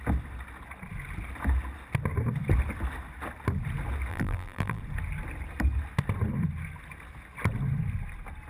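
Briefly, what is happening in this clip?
C1 sprint canoe being paddled hard, heard close up from the boat.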